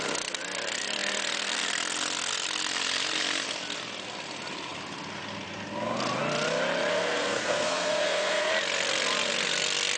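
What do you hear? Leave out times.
Modified racing lawn mower engines revving hard, their pitch swinging up and down as the throttle is worked and the mowers pass.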